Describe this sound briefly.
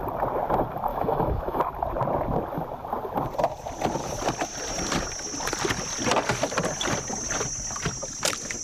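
Irregular knocking, scraping and clattering of crab traps and catch being handled aboard a small boat.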